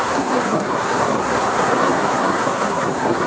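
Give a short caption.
Waterfall rushing steadily, water pouring down a rock face into a plunge pool.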